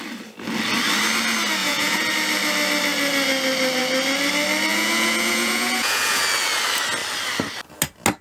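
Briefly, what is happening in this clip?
Handheld electric drill with a small 2 mm bit running under load, drilling a ring of holes in a galley countertop to open out a tap hole. The motor's whine sags in pitch and recovers as the bit bites.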